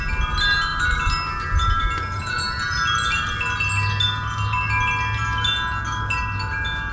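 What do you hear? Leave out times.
Metal wind chimes ringing steadily, many overlapping notes with long-held tones beneath them.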